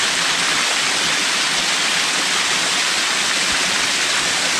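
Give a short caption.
Small waterfall cascading over boulders into a pool: a steady, even rush of falling water.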